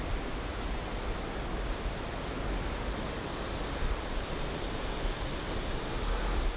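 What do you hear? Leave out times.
Steady rushing of a mountain river and waterfall in the gorge below, mixed with wind gusting on the microphone as a fluctuating low rumble.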